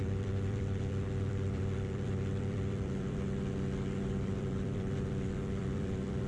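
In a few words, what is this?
paramotor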